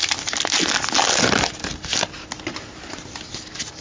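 The foil wrapper of a Magic 2012 booster pack is torn open and crinkled in the hands, loud and crackling for about the first second and a half. After that come quieter rustles and light clicks as the cards are handled.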